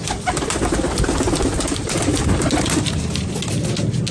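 Kasuri pigeons cooing in a loft, a low rolling coo swelling from about half a second in for a couple of seconds. Scattered sharp clicks run through it.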